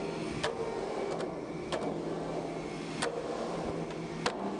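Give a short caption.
Skateboard wheels rolling on the curved rusted steel of large full-pipe rings, with repeated sharp clacks and knocks of the board against the steel.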